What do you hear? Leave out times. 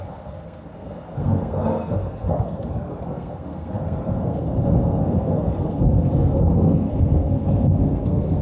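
Thunder.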